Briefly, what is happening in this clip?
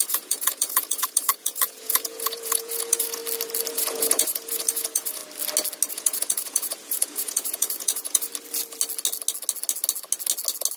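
A wrench working the flywheel bolts of a 1928 Chrysler inline-six.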